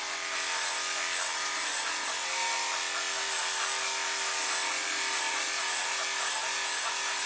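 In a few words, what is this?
pet clippers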